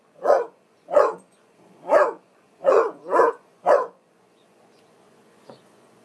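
Basset hound puppy barking at play: about seven short barks in quick succession, stopping about four seconds in.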